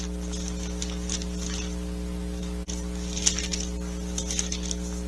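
Thin Bible pages being leafed through and rustling in short, irregular soft bursts, over a steady electrical mains hum.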